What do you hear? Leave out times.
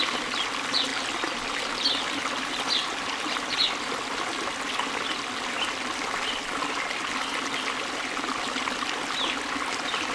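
Steady trickling of running water.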